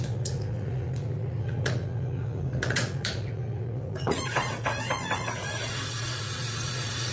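A few light handling clicks and knocks, then a faucet is turned on about four seconds in, and tap water runs with a steady hiss to fill the slime kit until it is shut off suddenly near the end.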